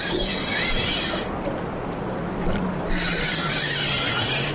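Spinning reel being cranked in two bursts of about a second and a half each, a fine whirring hiss, over a low wavering hum.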